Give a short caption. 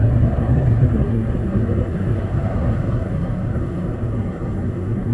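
Steady low rumble of a vehicle's engine and tyres heard inside the cab while driving on a motorway.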